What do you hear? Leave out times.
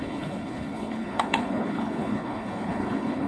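Serving spoon clinking against a serving dish while fried eggplant pieces are spooned in.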